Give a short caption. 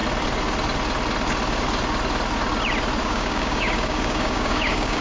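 City street traffic with a vehicle engine running steadily as a low hum.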